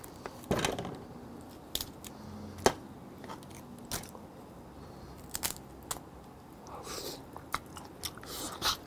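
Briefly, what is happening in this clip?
Close-miked eating of steamed blue crab: scattered sharp cracks and crunches as the shell of the legs is bitten and broken, with wet chewing in between.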